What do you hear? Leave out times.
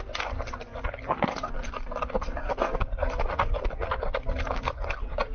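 Close-miked eating of spicy noodles: slurping and chewing with many quick, wet mouth clicks and smacks.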